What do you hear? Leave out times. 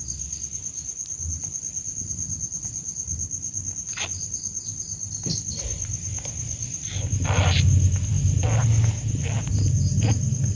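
Crickets chirp steadily and faintly, with scattered tiny squeaks and mews from newborn kittens.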